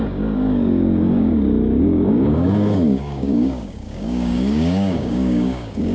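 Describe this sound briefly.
Sherco dirt bike engine revving up and down over and over under load as it climbs a steep, rocky hill, the pitch rising and falling with each burst of throttle.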